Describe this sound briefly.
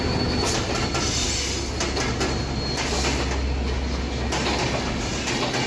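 Passenger train coaches rolling past on the track: a steady low rumble.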